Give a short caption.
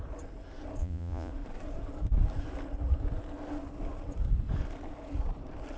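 Wind buffeting the microphone during a mountain-bike ride: an irregular low rumble that rises and falls in gusts.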